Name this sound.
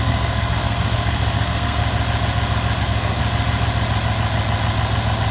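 car engine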